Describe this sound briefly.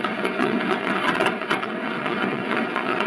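A horse-drawn carriage on the move: a steady, dense rattle and clatter with many irregular sharp knocks.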